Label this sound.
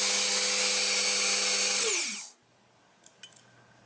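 rotary tool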